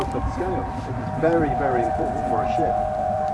Tempelhofer Feld, Berlin, Deutschland - Berlin Sonic Places: Max Eastley, aeolian harps
Max Eastley talks about his aeolian harps installation during Berlin Sonic Places. The project Klang Orte Berlin/Berlin Sonic Places was initiated by Peter Cusack in the frame of his Residency at The DAAD Artists-in-Berlin Program and explores our relationship with and the importance of sound in the urban context.